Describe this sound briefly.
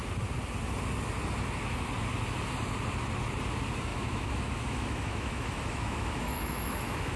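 Road traffic noise.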